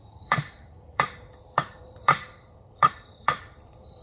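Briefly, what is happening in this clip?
Hatchet hewing a dry, knotty Osage orange axe-handle blank: sharp chopping whacks in quick runs of two to four.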